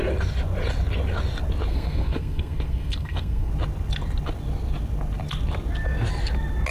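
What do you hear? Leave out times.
Close-up chewing and mouth sounds of a person eating fried noodles, with scattered sharp clicks.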